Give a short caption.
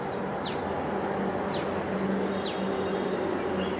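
Distant EMD WDP4D diesel locomotive's two-stroke V16 engine working hard up a gradient.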